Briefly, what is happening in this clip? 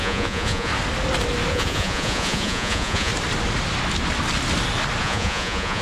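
Wind buffeting the microphone over the rush and spray of water along the hulls of a Paper Tiger catamaran sailing fast.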